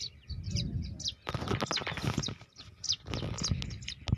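Small birds chirping in quick, repeated short calls, with a few sharp clicks and rustles mixed in.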